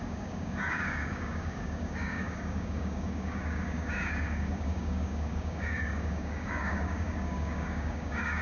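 Crows cawing in the background, about six short caws spaced a second or two apart, over a steady low hum.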